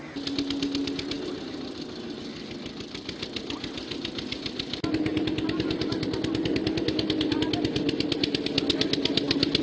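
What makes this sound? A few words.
engine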